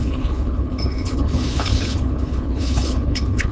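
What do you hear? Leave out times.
Spoons and chopsticks scraping and clinking against a grill pan as food is scooped up, in scattered short strokes over a steady low hum.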